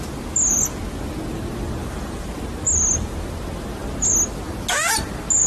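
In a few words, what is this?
marmoset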